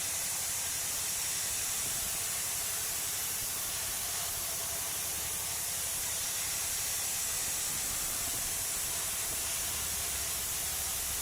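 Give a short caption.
Band saw ripping a dry sengon plank lengthwise: a continuous, loud, hissing rasp of the blade cutting through the wood, with the saw machine running steadily throughout. The uploader credits the clean cut to a sharp blade.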